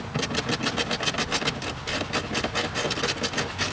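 Rapid, uneven clicking and small knocks as the new 6-1/2" speaker on its mounting adapter is handled and fitted into the door's speaker opening.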